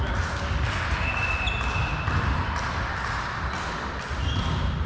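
Echoing sports-hall ambience during a volleyball match: a steady low rumble, a few short high squeaks of players' shoes on the court floor, and a ball bouncing.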